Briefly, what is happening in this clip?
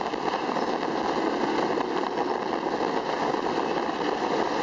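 Three-wheeled motorcycle running steadily along a city street, heard from the passenger seat: an even rush of engine, road and wind noise with surrounding traffic.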